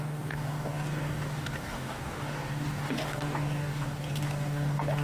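A small motor on the bass boat hums steadily, dropping out briefly about one and a half seconds in, under faint splashes and knocks as a largemouth bass is released by hand over the side.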